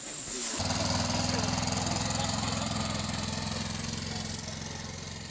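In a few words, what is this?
quad bike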